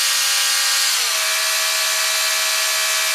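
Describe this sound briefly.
Arc welding on a skidder grapple's steel eyelet: a steady crackling hiss with a hum underneath.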